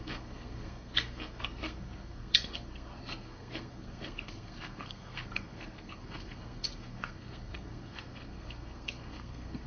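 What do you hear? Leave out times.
Eating sounds: irregular wet mouth clicks and smacks of chewing chicken, mixed with fingers pulling apart rotisserie chicken meat.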